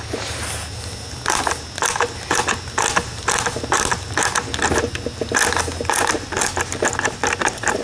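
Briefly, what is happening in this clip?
Hand screwdriver backing out the Phillips screw on a rotating beacon's tension strap.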